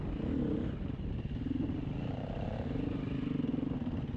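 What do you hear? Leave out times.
Off-road motorcycle engine running under way on a rough grass track, its revs rising and falling with the throttle.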